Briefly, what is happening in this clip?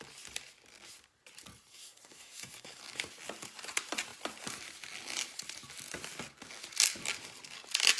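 Long black latex modelling balloons rubbing and squeaking against each other as they are bent and twisted by hand, with dense crackling and short squeaks.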